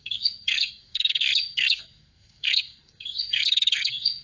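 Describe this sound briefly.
Female rufous-headed tailorbird (prenjak) calling.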